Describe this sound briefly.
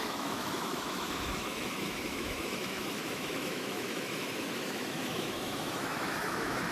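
Shallow stream rushing and splashing over rocks: a steady, even rush of water.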